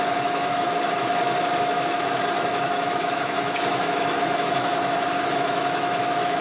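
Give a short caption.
Metal lathe running steadily, its headstock giving a constant whine over the noise of the machine.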